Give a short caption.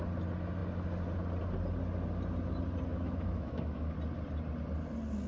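Heavy diesel engines of earthmoving machines running and changing speed.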